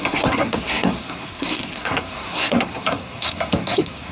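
Socket wrench loosening a 14 mm shock mounting bolt: sharp metallic clicks and clinks in irregular strokes, a few a second.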